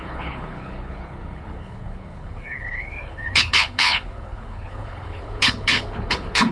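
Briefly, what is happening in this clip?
White-rumped shama giving short, harsh, raspy calls.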